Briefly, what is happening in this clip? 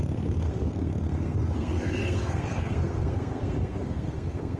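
Motorbike engine running while riding along a road, with road and wind rumble.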